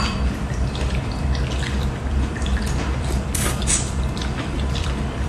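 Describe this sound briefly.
Metal spoons clinking against ceramic soup bowls.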